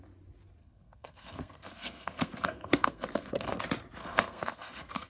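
Paper banknotes and a clear plastic cash-binder sleeve rustling and crinkling as bills are handled and tucked away. It is a quick run of small crackles that starts about half a second in.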